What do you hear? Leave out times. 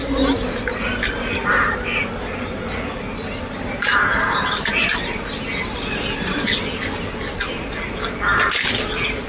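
Crows cawing a few short times in the background.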